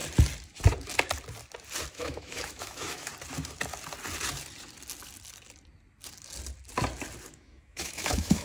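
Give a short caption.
Plastic packaging bags crinkling and rustling in irregular bursts as wrapped parts are handled and lifted from a cardboard box with foam inserts, with a few sharper knocks.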